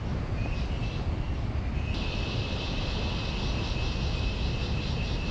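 A steady low rumble throughout. About two seconds in, a shrill, pulsing insect buzz cuts in and holds.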